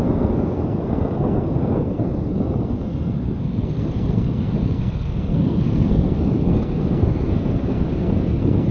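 Steady low rush of wind buffeting the microphone, mixed with the drone of the vehicle being ridden along the road.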